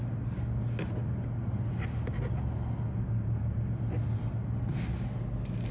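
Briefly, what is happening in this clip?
Plastic model-kit sprues being handled and set down on a cutting mat.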